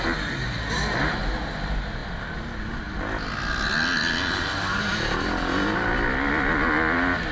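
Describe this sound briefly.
Motocross bike engine revving hard and rising and falling in pitch again and again as it accelerates and shifts around the track.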